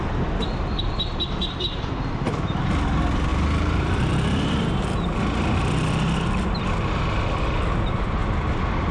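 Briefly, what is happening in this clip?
Steady rush of wind and road noise from a vehicle travelling along a road, with an engine hum whose pitch rises and falls a little with speed.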